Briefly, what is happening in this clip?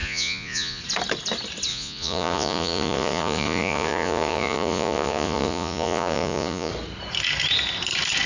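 Cattle mooing several times.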